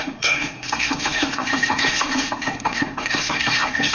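A spoon stirring curd into a pan of hot tempered oil, scraping the pan in quick, even strokes about five a second, after a couple of knocks at the start. Steady stirring like this keeps the curd from splitting in the hot oil.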